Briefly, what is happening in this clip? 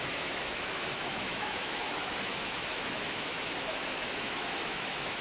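Steady, unbroken rushing of falling water, even in level throughout.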